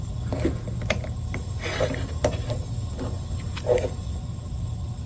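Irregular light clicks and taps of a pry tool and fingertips against a cracked phone screen and its metal frame, over a steady low hum.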